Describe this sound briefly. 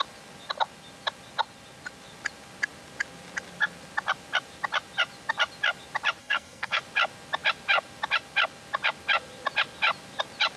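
Red-legged partridge calling.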